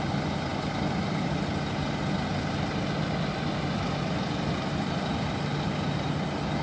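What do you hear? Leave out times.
Scania K360IB coach's rear-mounted diesel engine running steadily as the bus stands in the bay.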